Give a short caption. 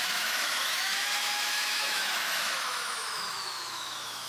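An electric motor starts abruptly with a quick rise in pitch and runs at full speed with a whine.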